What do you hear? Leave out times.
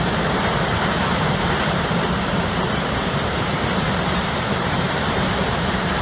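Steady rushing of water falling down the 33-metre Düden waterfall.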